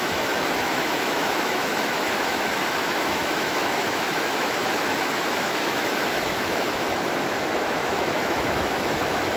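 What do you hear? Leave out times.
Water pouring over a reservoir's overflow weir.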